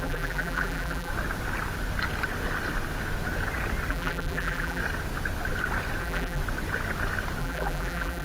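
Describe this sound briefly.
Kayak paddle strokes on calm water: small splashes and drips from the blades, scattered through the whole stretch, over a steady low rumble.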